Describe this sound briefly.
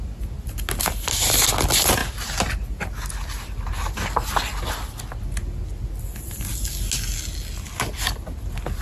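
Hands handling paper and stationery: rustling and crinkling of paper sheets and packaging with scattered sharp clicks and taps.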